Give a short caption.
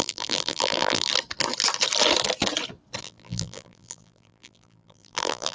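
Foil wrapper of a Panini Prizm basketball card pack crinkling and tearing as it is ripped open.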